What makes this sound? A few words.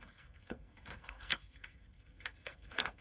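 campfire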